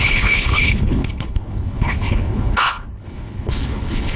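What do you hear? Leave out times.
A plastic spatula crushing and scraping pressed powder eyeshadow in a plastic compact, in many short scratchy strokes.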